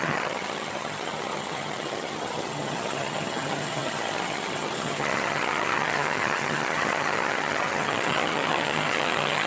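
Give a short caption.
River water rushing over rapids.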